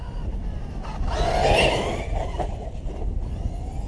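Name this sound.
RC truck motor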